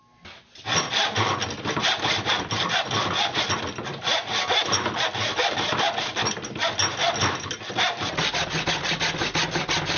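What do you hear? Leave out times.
Hand work on a wooden axe handle.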